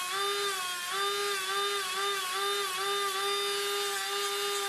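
Dremel Stylus cordless rotary tool with a felt buffing wheel running with a high, steady whine. Its pitch dips briefly about six times in quick succession as the spinning wheel is pressed against a resin model part to take off flashing, then it runs steady again.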